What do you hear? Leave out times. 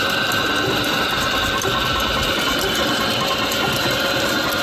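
Belt-driven wooden-tub washing machine running, its cast-iron cross agitator churning soapy water, with the steady clatter of the line-shaft pulleys and flat belt and a steady high whine.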